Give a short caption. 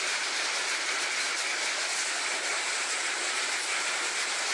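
Heavy rain falling steadily, a dense hiss.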